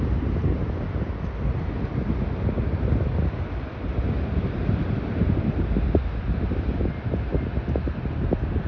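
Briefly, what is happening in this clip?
Wind buffeting the microphone: a steady low rumble with small gusts.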